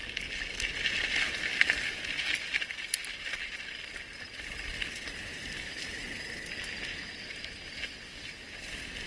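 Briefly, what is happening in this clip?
Mountain bike ridden along a dirt trail: steady rolling and rattling of tyres and bike.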